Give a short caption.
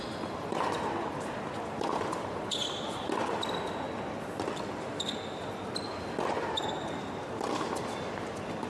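Tennis rally on a hard court.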